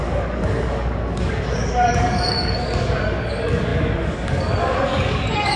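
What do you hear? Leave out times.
Basketball game in an echoing gym: the ball bouncing on the hardwood court, with players and spectators calling out.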